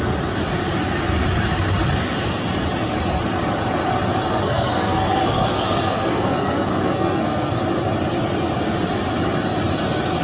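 Boeing 737 airliner's twin jet engines running at low taxi power as it rolls slowly past, a steady noise.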